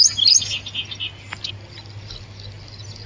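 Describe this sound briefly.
Birds chirping.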